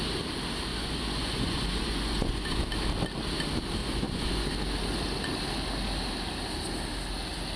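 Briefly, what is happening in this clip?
Griffon 12000TD hovercraft running its engines, lift fans and ducted propellers during systems testing.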